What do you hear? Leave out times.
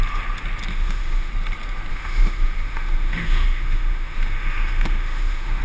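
Wind buffeting the microphone of an action camera on a moving bicycle, with tyre noise on tarmac and small rattles.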